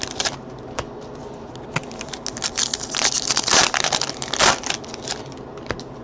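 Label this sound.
card pack wrapper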